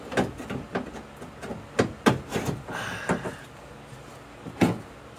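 Metal clunks and knocks at an irregular pace as a power window regulator is twisted and worked around inside a car door shell, its arms hitting the door's sheet metal, with a short scrape about two and a half seconds in.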